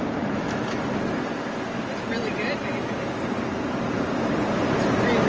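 Steady road and engine noise inside a moving RV's cabin, with a faint voice briefly about two seconds in.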